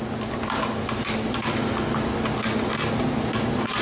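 Light, irregular clicks and ticks of pliers gripping and bending wire coat-hanger wire, about ten in all, unevenly spaced.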